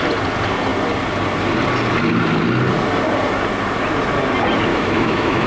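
Steady low rumble of a vehicle engine running, with a brief louder stretch about halfway through.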